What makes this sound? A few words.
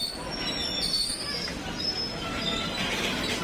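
freight train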